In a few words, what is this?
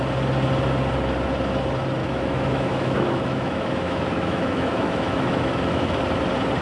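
engine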